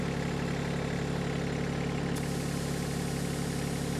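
An engine idling steadily, with a hiss of air coming in sharply about two and a half seconds in as an air chuck starts feeding a flat tractor tire to reseat its bead on the rim.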